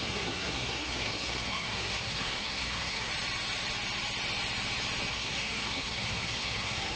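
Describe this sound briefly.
Band sawmill running steadily, its band saw blade cutting through a wadang log over a constant machine hum.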